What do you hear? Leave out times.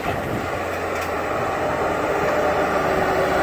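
Timberpro 840B forwarder's diesel engine running steadily.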